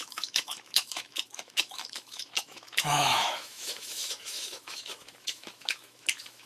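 Close-up chewing and wet lip-smacking of sauced fried chicken, many quick sharp clicks, with one loud breathy exhale about three seconds in as the heat of the spicy chicken gets to him.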